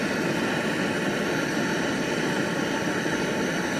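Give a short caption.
Handheld butane torch burning with a steady hiss, its flame on the copper pipe at a refrigerator compressor to unsolder the pipe for refrigerant charging.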